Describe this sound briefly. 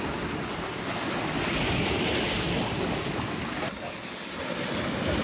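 Rough, stormy Dead Sea waves breaking and washing over a rocky shore.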